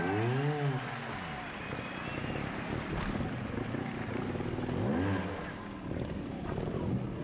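Sherco trials motorcycle engine blipped sharply twice as the bike hops up the obstacles, each rev rising and falling in pitch: a longer one near the start and a shorter one about four and a half seconds in.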